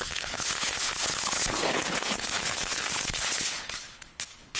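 Crackling volcano fountain firework going off all at once: a dense rush of crackling for about four seconds, which thins near the end into a few separate sharp cracks. The whole charge burned through at once instead of spraying steadily, which it should not do.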